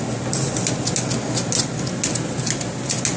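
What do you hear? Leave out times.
A small dog's claws clicking on a laminate floor as she walks about.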